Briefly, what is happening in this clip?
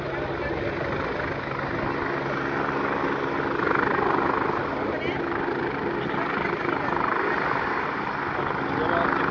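AgustaWestland AW109 air ambulance helicopter, its rotor and twin turbine engines running steadily with slow swells as it hovers in and lands.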